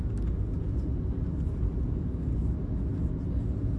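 Steady low rumble inside the cabin of an Airbus A321neo taxiing after landing, made up of its Pratt & Whitney geared turbofan engines at idle and the landing gear rolling on the pavement.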